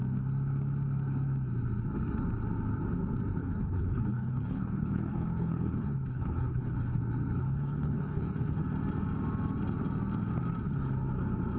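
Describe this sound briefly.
Kawasaki KVF650 ATV's V-twin engine running while the quad is ridden along a trail, its pitch rising and falling as the throttle is opened and eased off.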